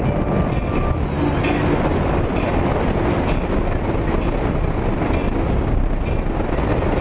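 Motorcycle cruising along a road: a steady rush of wind on the microphone mixed with engine and tyre noise.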